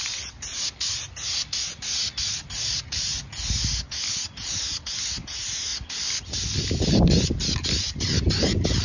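Aerosol spray paint can hissing as paint is sprayed onto the condenser's wire grille and fan guard. A louder low rumble joins in during the last few seconds.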